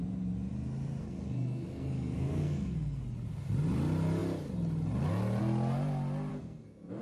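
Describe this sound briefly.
Off-road 4x4 engines revving hard at full throttle, the pitch climbing and falling over and over.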